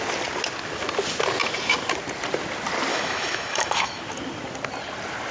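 Scattered sharp clicks and knocks of plastic gear being handled in a hard-shell carrying case, as a tether reel and controller are lifted out of its foam inserts.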